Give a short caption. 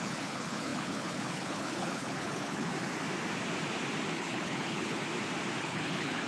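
Water rushing in a steady, unbroken torrent through the open spillway gates of a reservoir dam and churning in the river below.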